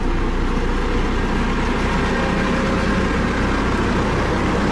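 Dynapac CC522 tandem asphalt roller's diesel engine running steadily with a deep, even hum.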